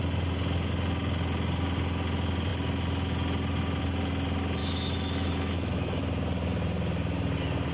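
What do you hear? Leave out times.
Engine of the vehicle carrying the recorder running steadily at cruising speed, a loud, even low hum with road and wind noise, heard from inside the moving vehicle.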